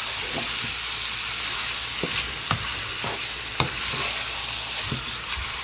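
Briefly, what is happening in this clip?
Beef pieces and browned onions sizzling in hot oil in a nonstick pan, stirred with a wooden spatula that knocks and scrapes against the pan at irregular moments.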